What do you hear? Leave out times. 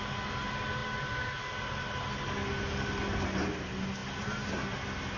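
Demolition excavator's diesel engine and hydraulics running steadily, a constant hum with a steady whine, as its crusher jaws work the concrete of the building, with a few faint knocks of breaking concrete.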